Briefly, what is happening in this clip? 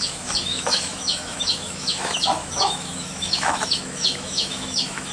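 A bird chirping steadily.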